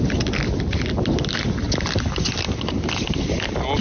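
Wind rumbling on the microphone, with scattered crisp crunches of boots on snow-covered ice.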